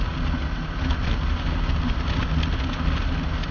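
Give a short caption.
Kawasaki Vulcan 900 LT's V-twin engine running steadily at highway cruising speed, heard from the handlebars with a steady rush of wind and road noise.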